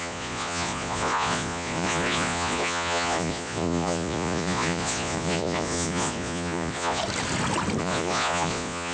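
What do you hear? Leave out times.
Small waves lapping and slapping irregularly against a plastic kayak hull, over light wind on the microphone.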